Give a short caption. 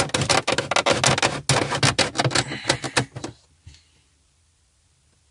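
Hard plastic instrument-cluster hood being pressed and snapped into the dashboard by hand: rapid runs of clicks and knocks, a pause.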